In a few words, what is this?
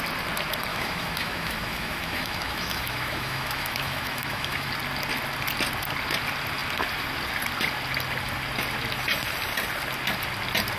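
ambient noise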